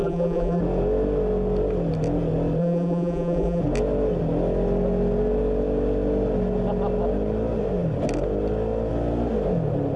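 Polaris RZR side-by-side engine running under way, heard from the cockpit: steady, then its pitch dips and climbs again about eight seconds in and falls near the end as the throttle changes. A couple of brief sharp clicks come about four and eight seconds in.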